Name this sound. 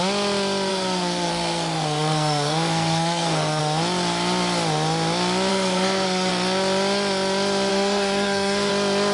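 chainsaw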